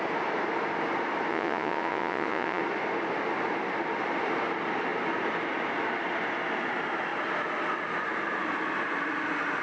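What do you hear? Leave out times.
A Panama Metro electric train pulls into the station: steady rolling noise with a whine that falls in pitch as the train slows.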